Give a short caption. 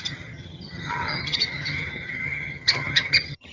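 Aviary of long-tailed finches calling: many short, sharp chirps scattered throughout.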